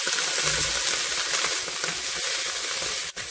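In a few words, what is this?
frying onions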